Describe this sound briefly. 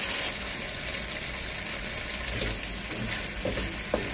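Mapo tofu sizzling in a frying pan as tofu cubes go into the hot sauce.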